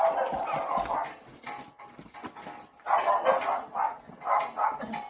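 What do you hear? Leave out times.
A dog barking repeatedly in bursts.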